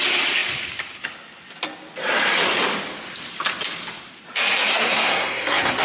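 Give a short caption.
A large dead tree being dragged and shoved.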